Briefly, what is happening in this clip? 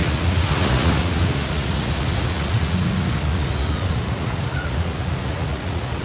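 Heavy ocean surf breaking and washing, with wind rumbling on the microphone.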